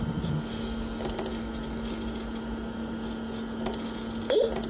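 Mouse clicks over a steady low hum, then near the end the Macintosh's speaker plays short Mac OS alert sounds: a couple of quick pitched chirps and a held beep, quietly.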